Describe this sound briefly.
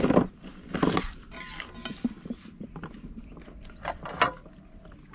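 Fingers mixing rice and curry on a steel plate: irregular wet squishing and scraping, with a few short clicks against the metal.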